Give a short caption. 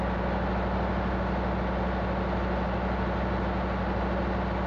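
A river-taxi boat's big inboard diesel engine runs steadily under way, giving a constant heavy drone mixed with the rush of the wake along the hull.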